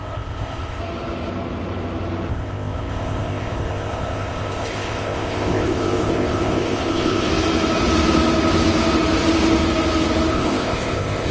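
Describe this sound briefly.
TasRail diesel locomotives TR09 and TR02 hauling a coal train approach and pass.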